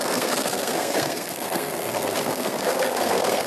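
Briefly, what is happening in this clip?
Mountain bike rolling down a dirt trail: tyre and gravel noise with rattles and clicks, dropping away briefly several times.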